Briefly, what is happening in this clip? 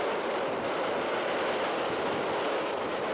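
Freight train of double-deck car-transporter wagons hauled by an E483 electric locomotive passing at speed, a steady loud rumble and rattle of wheels on the rails.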